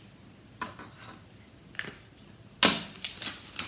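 A few faint clicks and taps from a marker and a ring binder being handled. About three seconds in comes a short, louder rustle of paper as a sheet is lifted and flipped over in the binder, followed by a few light taps.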